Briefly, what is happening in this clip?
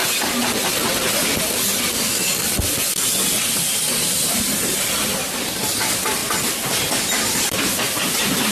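Steel tubes and brackets knocking and clanking irregularly as they are laid into a steel chassis jig on a welding table, over a steady high hiss.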